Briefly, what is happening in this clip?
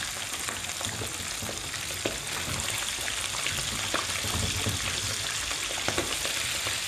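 Beef and cow leg frying in hot oil in a pan.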